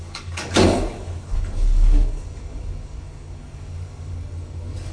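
Old DEVE hydraulic freight elevator's doors working: clicks and a sharp bang about half a second in, then a heavy low thump, over a steady low hum.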